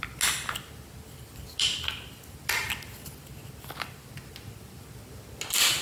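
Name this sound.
plastic case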